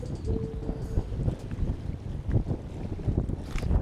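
Strong wind buffeting the microphone in uneven gusts, with choppy water in the background.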